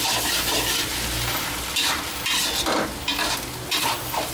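Glass noodles, cabbage and egg stir-frying in a hot wok: steady sizzling, with a metal spatula scraping and tossing against the pan and several sharper scrapes in the second half.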